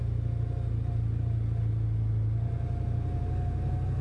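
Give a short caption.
The engine of a CFMoto UForce 1000 side-by-side, a 1000 cc V-twin, running as the vehicle drives off.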